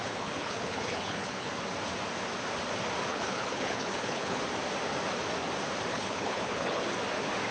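Steady rushing of water in a flooded street.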